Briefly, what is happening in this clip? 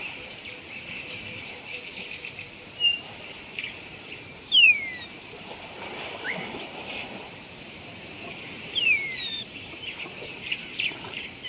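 Wildlife ambience: a steady high-pitched insect drone, over which birds call in short bursts of chirping and several falling whistled notes.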